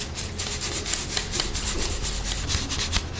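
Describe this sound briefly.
Dried raw-mango powder (amchur) being sifted by hand through a round steel sieve.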